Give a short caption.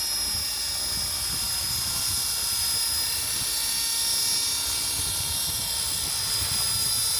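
Align T-Rex radio-controlled model helicopter running at flight speed as it lifts off and hovers. A steady high-pitched whine sits over a fluttering low rotor thrum.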